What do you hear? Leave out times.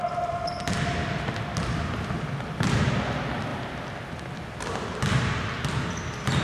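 A basketball bouncing a few times on a hardwood gym floor, with brief sneaker squeaks as players run up the court.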